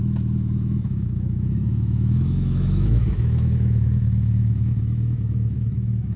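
Suzuki Hayabusa inline-four with an aftermarket slip-on exhaust, running at idle, with a short surge in revs about two and a half seconds in as the bike moves off slowly.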